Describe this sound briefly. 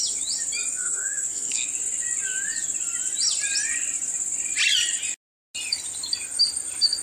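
Many small birds chirping and calling over a steady high-pitched insect drone.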